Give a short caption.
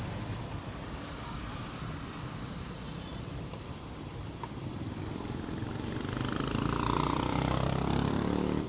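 Steady rumble of street traffic, with a motor vehicle's engine swelling up and passing.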